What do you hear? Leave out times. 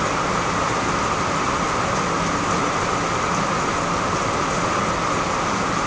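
Steady rain falling on trees and potted plants, an even hiss that holds without let-up.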